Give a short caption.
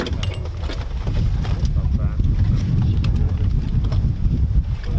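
Wind buffeting the microphone in a loud, unsteady low rumble, with faint voices and a few scattered clicks and knocks of gear.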